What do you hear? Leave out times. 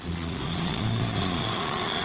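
A car driving past on the street.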